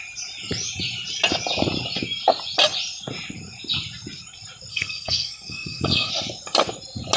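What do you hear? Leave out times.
Duck eggs being picked up by hand and set into a metal basin, clicking and knocking against the rim and each other at irregular intervals, with dry straw rustling between the knocks.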